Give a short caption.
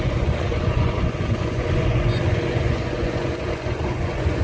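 Belarus MTZ tractor's diesel engine running steadily under load as it hauls a loaded cassava trailer, its drone wavering slightly in pitch.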